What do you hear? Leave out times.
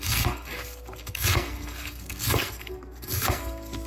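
Chef's knife chopping cabbage on a wooden cutting board.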